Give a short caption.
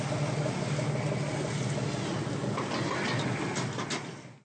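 Small boat's engine running as it motors through the harbour.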